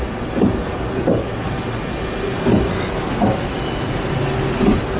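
CNC twin-spindle lathe running, with five short metallic clunks at uneven spacing over a steady machine hum.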